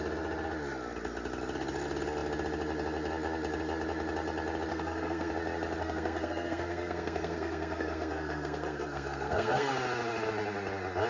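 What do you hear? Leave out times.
Husqvarna 455 Rancher chainsaw's two-stroke engine running steadily while its carburetor is being tuned.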